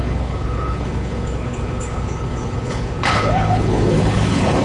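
A steady low hum, with a sudden hit a little over three seconds in followed by a brief sliding tone; after the hit the hum is louder.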